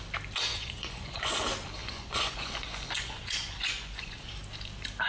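Close-up eating sounds of noodles: several noisy slurps as the noodles are drawn into the mouth, with short wet clicks and smacks of chewing between them.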